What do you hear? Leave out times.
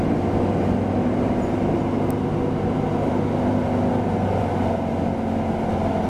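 Nova Bus LFS articulated city bus running, heard from inside the cabin: a steady engine and drivetrain drone with road rumble, its hum shifting slightly as speed changes, with a few faint rattles.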